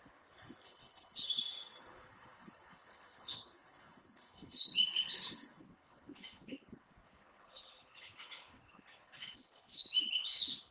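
Songbird calling in loud, clear whistled phrases, each a quick run of notes that steps down in pitch; four phrases with pauses between them.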